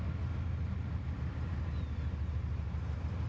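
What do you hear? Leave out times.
Ferrosur diesel-electric locomotive passing close with its engine rumbling.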